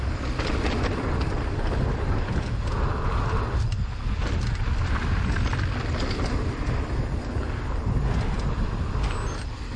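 Mountain bike rolling down a dirt bike-park trail: wind buffeting the microphone and tyre noise, with the bike rattling and knocking over bumps.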